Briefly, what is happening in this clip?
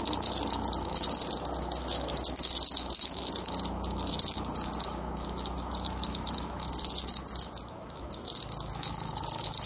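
Locks of hair being rolled and tugged between fingers close to the microphone in hair cracking: repeated spells of crisp crackling and rustling.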